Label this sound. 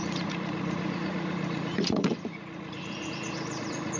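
birds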